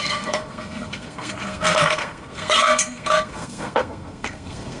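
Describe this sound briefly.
Clinking and clattering of kitchenware and tableware.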